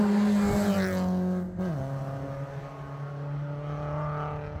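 A BMW 3 Series rally car's engine at high revs as it comes up and passes close by. Its note drops sharply about two seconds in as it goes by, then runs on lower and slowly fades.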